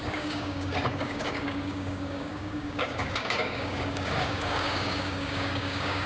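Demolition excavator running with a steady engine and hydraulic hum, with scattered knocks and cracks of concrete and metal debris as it breaks into the building.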